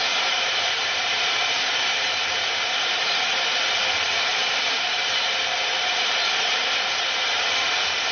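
Double-head CNC router's two spindles running steadily as they carve relief patterns into wooden boards: a constant high whine over cutting noise. It breaks off abruptly at the very end.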